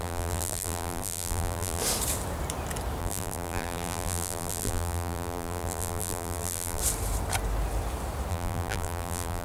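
Footsteps and rustling in dry forest leaf litter, followed by light handling sounds with a few small clicks as a knife and a piece of wood are picked up.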